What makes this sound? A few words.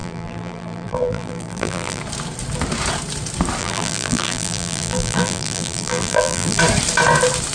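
frying pan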